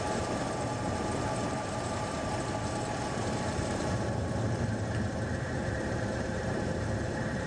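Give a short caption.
Cessna 182 Skylane's piston engine and propeller heard from inside the cockpit over airflow noise during landing.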